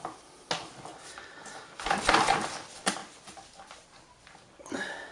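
Blue-and-gold macaw bathing in a bucket of water, splashing and flapping its wet wings in a few bursts, the longest and loudest about halfway through.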